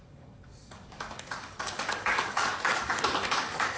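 A room of people applauding: quiet for about a second, then rapid, irregular hand claps that build and grow louder.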